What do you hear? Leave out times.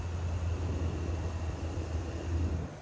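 Caterpillar D6R XL bulldozer's diesel engine running under load, with high metallic squeals coming and going.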